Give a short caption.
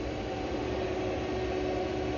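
LZMT CW6280D lathe turning a large steel tube.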